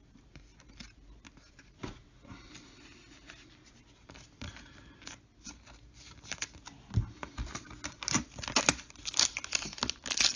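Foil wrapper of a trading card pack crinkling and tearing as it is pulled open by hand, dense and loudest over the last four seconds. Before that come only faint taps and rustles of cards being handled.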